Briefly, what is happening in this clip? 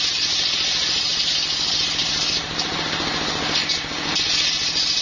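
Homemade circular sawmill blade ripping lengthwise through a coconut-wood log.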